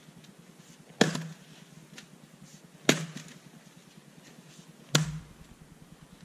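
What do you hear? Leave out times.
Axe splitting firewood rounds on a chopping block.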